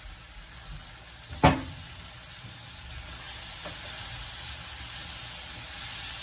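Potatoes in a spiced masala sizzling steadily in a frying pan as its glass lid comes off, with one sharp knock about one and a half seconds in and a few light taps of a silicone spatula stirring against the pan.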